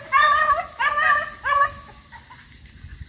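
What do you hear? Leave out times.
Beagles baying on a rabbit's track.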